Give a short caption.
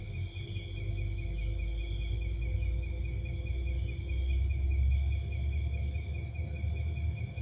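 Night insects, crickets among them, trilling steadily in a faint chorus of several even high-pitched tones.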